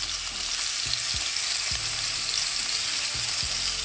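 Lamb chops frying fat-side down in hot oil in a nonstick pan, the fat rendering: a steady, even sizzle.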